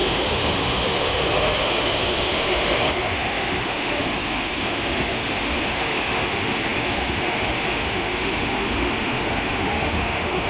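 Steady rushing of water from a waterfall, an even hiss-like noise that shifts slightly in tone about three seconds in.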